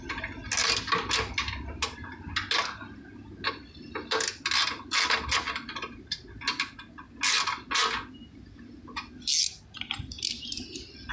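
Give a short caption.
Bolts being turned out of the metal recoil-starter shroud of a 212cc gasoline engine by hand and with a socket on an extension: bursts of metallic clicking and rattling, with short pauses between them.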